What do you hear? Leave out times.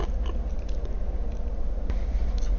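Close-miked crunching and chewing of a crisp hard-shell taco.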